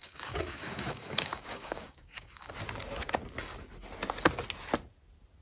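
Paper rustling and crinkling with sharp little clicks as a stack of glossy magazines is shifted and leafed through by hand; it stops about four and a half seconds in.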